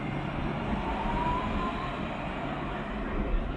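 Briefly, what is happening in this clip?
Nottingham Express Transit light-rail tram running past close by.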